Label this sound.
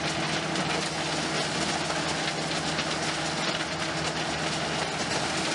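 threshing machine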